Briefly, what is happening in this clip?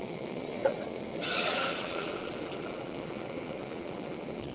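Camp cookware being handled: a metal spork stirring and scraping in an aluminium camp pot, with sharp clinks as pots and utensils knock together or are set down.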